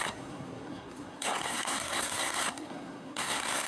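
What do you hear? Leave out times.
Two short bursts of stick-welding crackle, after small metal clicks from working a nut on a threaded rod in a vise.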